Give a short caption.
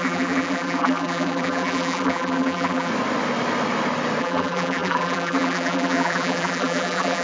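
An off-road 4x4's engine running and working at low speed.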